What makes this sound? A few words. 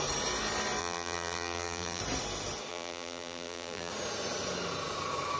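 cut-off saw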